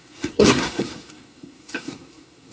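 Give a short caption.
Packaging being handled while unboxing, giving a few short rustles and knocks.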